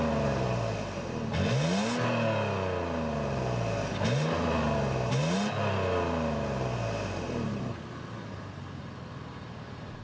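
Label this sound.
SUV engine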